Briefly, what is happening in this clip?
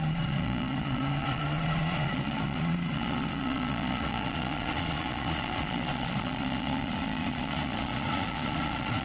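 Caterham R300 engine with an un-silenced exhaust, heard from the open cockpit, revving hard under acceleration. Its pitch climbs and drops back at each gear change.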